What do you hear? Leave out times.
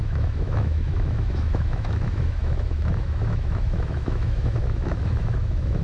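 Daihatsu Feroza 4x4 driving along a rough dirt track, a steady low engine and road rumble with wind buffeting the microphone. Frequent small knocks and rattles come from the body and the bumpy ground.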